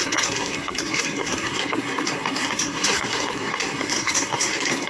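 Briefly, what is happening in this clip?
Norwegian fjord horse in harness, hooves clip-clopping on a gravel road in a quick, even rhythm, over a steady rumble.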